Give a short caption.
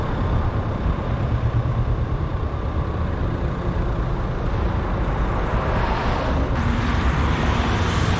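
A car driving on city streets: a steady rumble of tyre, road and engine noise.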